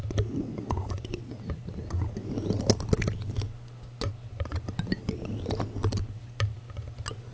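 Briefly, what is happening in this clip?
Clear plastic spoons rubbed and tapped against a microphone right on the capsule, giving a dense run of small clicks and scrapes over a low rumbling handling noise.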